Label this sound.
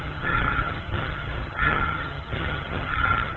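breathing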